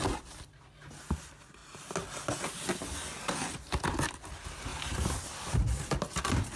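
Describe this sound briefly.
Hands unpacking a cardboard shipping box and handling plastic protein-powder tubs: irregular knocks, clicks and scrapes of cardboard and plastic.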